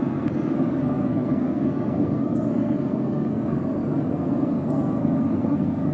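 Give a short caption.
Diesel locomotives of an approaching Union Pacific freight train, their engines giving a steady, droning hum that grows slightly louder as the train nears.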